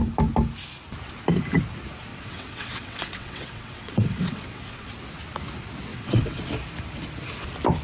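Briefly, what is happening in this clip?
Knife chopping on a wooden cutting board.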